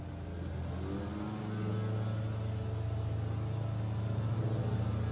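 A motor running with a steady low hum made of a few held tones, growing a little louder and fuller about one and a half seconds in.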